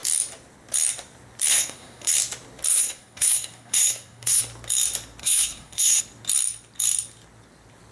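Ratcheting socket wrench loosening a bolt, each swing back giving a short burst of pawl clicks, about one and a half strokes a second. About fourteen strokes, stopping shortly before the end.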